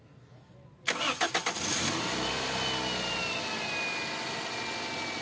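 Toyota VVT-i four-cylinder petrol engine cranked by the starter for about a second, then catching and running at a steady idle, with a whine that slowly falls in pitch. It starts at once after a faulty camshaft position sensor (code P0340) was replaced; that fault had made it crank for a long time and hunt at idle.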